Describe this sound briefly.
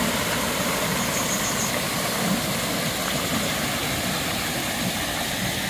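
Water rushing steadily over a small rocky cascade in a woodland stream.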